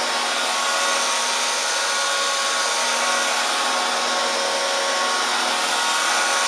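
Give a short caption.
1935 Hoover Junior 375 upright vacuum cleaner running on carpet as it is pushed about: a steady motor whine over a rushing of air. The level dips slightly a few times.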